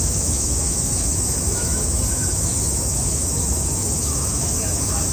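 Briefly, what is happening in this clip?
A steady, high-pitched insect chorus over a low background rumble.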